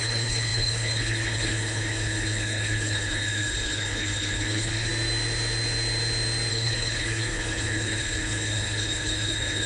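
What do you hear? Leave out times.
Upturned handheld belt sander running steadily while a rusty axe head is ground against its belt, the motor's pitch wavering slightly under the load.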